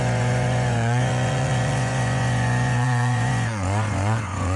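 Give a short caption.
Two-stroke petrol earth auger running as it bores a hole in soil.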